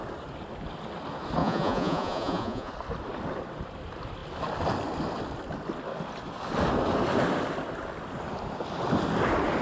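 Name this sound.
waves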